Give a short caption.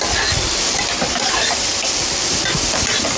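Leeks sizzling in butter in a non-stick frying pan, stirred round with a spoon in irregular scrapes and clicks against the pan.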